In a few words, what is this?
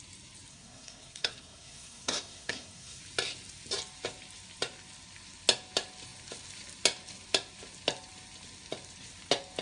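wok stirring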